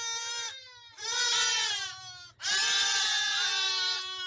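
A packed pen of young livestock bleating, many long calls overlapping at once. The chorus comes in three loud stretches with short lulls about a second in and about two and a half seconds in.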